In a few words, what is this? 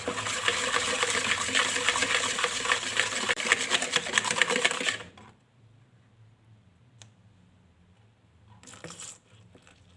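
whisk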